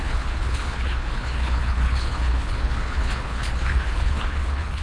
cologne, stadtgarten, park, weg strassenseite
stereofeldaufnahmen im september 07 mittags
project: klang raum garten/ sound in public spaces - in & outdoor nearfield recordings